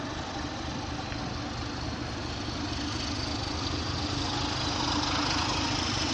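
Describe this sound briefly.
ČSD class 749 'Bardotka' diesel locomotive's engine working hard as it pulls a passenger train away, growing louder as it approaches, with a deep throb and a high turbocharger whine that climbs in pitch.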